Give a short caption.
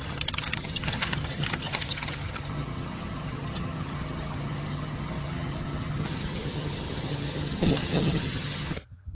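Steady rushing of a camp stove burner under a pot of boiling water, with wind rumbling on the microphone.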